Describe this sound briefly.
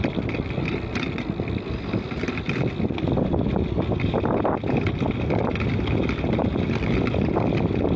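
Wind buffeting the microphone of a camera on a bicycle riding at about 24 km/h, with tyre and path rumble beneath it, in uneven gusts.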